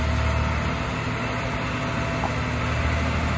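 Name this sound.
forklift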